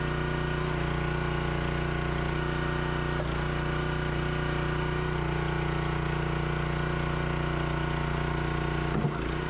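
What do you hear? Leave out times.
Engine of a Crimson hydraulic log splitter running steadily, with a few sharp knocks as wood is split on the beam.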